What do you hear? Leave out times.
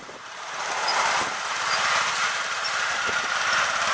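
Snapper LT11 riding lawn tractor's small engine running steadily with a rapid rattle as it drives with a plow blade fitted.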